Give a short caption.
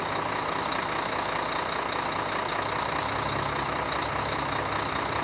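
Heavy truck's diesel engine idling steadily, heard from inside the cab.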